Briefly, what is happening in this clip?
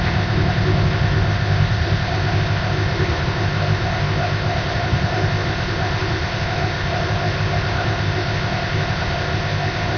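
Heavy machine engine, likely the grape harvester's, running at a steady pace.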